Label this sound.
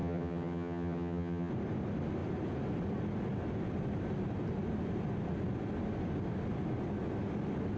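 airliner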